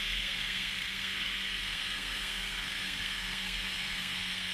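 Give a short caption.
Snowmobile engine running at steady high revs under a loud steady hiss.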